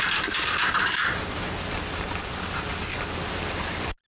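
Plastic sewing clips clicking and rattling in their clear plastic box as clips are taken out, a cluster of sharp clicks in the first second or so, then only faint steady room hiss.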